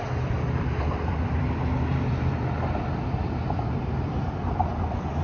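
Steady low running noise of a moving vehicle, a continuous hum with rumble under it.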